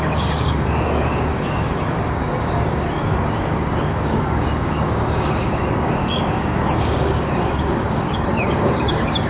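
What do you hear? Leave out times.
Spring dawn chorus of songbirds: many short high chirps and trills from several birds throughout, over a steady rumble of distant early-morning city traffic.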